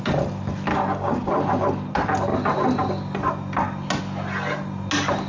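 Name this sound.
wooden spoon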